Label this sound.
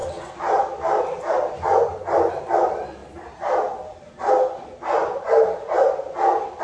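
dog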